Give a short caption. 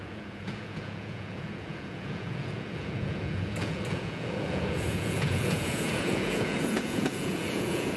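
EN57 electric multiple unit approaching and running past: a low hum as it nears.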